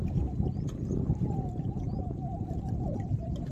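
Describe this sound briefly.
Steady outdoor wind rumble on the microphone, mixed with lake water lapping against the shoreline rocks.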